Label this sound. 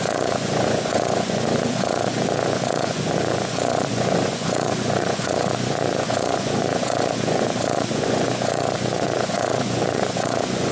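cat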